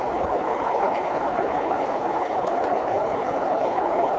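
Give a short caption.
Steam-hauled passenger train headed by Royal Scot class 4-6-0 46115 Scots Guardsman passing close by.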